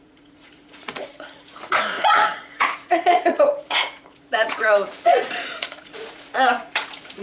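Two young women laughing and making disgusted noises after tasting a candy, starting about half a second in and going on in short fits to the end. A faint steady hum runs underneath.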